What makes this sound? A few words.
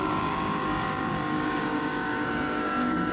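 air pump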